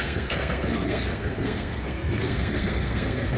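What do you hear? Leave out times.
Freight train cars rolling past: a steady rumble of steel wheels on rail with repeated clickety-clack clicks and knocks from the wheels crossing the track.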